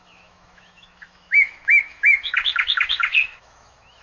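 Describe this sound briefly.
Small songbird singing. Each phrase is a few clear, high chirps running into a fast trill, with near silence between phrases.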